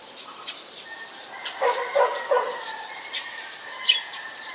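A rooster crowing about two seconds in, its call broken into three short notes. A small bird chirps briefly near the end.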